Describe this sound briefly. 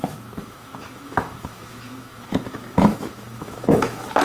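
Cardboard product box handled by hand on a tabletop: irregular light taps, knocks and brief scrapes of fingers and packaging.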